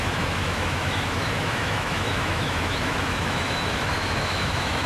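Steady outdoor hiss of wind and water over the low rumble of a passing inland cargo ship, with a few faint, short, high bird chirps.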